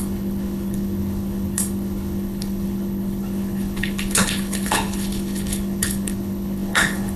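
Homemade borax-and-white-glue slime being squeezed and stretched in the hands, giving sharp little clicks and pops scattered a second or so apart, over a steady low hum.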